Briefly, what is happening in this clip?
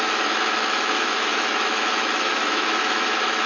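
Film projector running: a steady motor and fan hum with a few steady tones, unchanging throughout.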